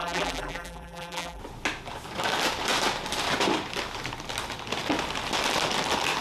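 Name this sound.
bag rustling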